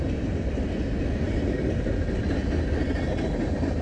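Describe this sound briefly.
A long freight train of empty open-top trash gondolas rolling steadily past, its steel wheels rumbling on the rails. A faint, steady high ring sits over the rumble.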